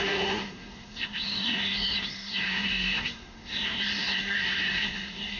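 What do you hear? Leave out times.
Homemade regenerative AM receiver with an LM386 amplifier, heard through its small loudspeaker while its variable capacitor is tuned across the medium-wave band. A brief snatch of station audio gives way to whistles sweeping up and down, the heterodyne squeals that are normal for a regen set passing over station carriers, over a steady low hum.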